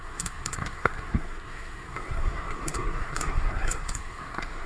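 Computer mouse clicking, a scattering of short, sharp clicks. A low rumble runs underneath for a couple of seconds around the middle.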